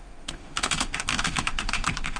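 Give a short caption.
Computer keyboard typing: quick runs of keystrokes in three or four bursts, with short pauses between them.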